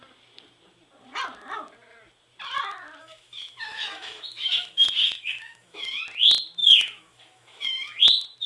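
Three-week-old Border Collie puppies whining, with scattered cries at first and then a run of high, upward-sliding cries from about three and a half seconds in, mixed with a few sharp clicks.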